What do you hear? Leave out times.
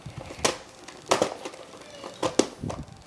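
A VHS tape and its sleeve being handled: several sharp, irregular clicks and taps of plastic against the case and surface, with light rustling between them.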